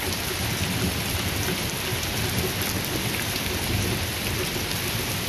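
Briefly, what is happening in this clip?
Heavy rain of large drops falling steadily, a dense even hiss.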